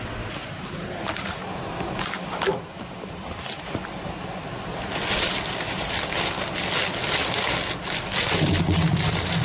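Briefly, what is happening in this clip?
Plastic courier mailer being cut and torn open by hand.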